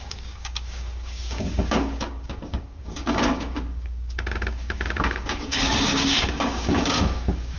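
Cordless Milwaukee driver running in short bursts as it drives screws into a refrigerator's sheet-metal back panel, the longest and loudest burst about six seconds in, with small clicks of the screws and bit between bursts.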